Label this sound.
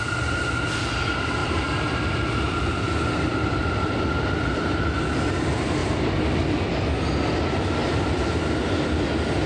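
subway train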